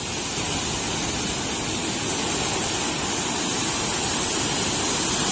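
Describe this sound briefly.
Steady rush of sea surf, waves breaking and washing on the shore in rough post-typhoon seas.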